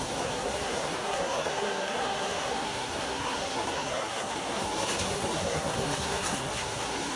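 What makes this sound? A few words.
freight train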